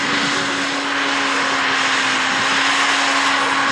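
Steady engine drone with a broad rushing hiss and a constant low hum underneath, growing a little louder about three seconds in.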